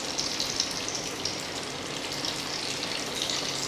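Hot oil sizzling and crackling in a deep frying pan as vermicelli-coated potato rolls are dropped in one after another, with sharper pops as each piece goes in.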